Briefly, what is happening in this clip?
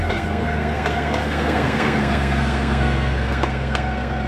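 Alishan Forest Railway train running, heard from a passenger car: a low engine rumble that changes pitch a couple of times, wheels clicking over the rail joints, and a steady high squeal from the wheels.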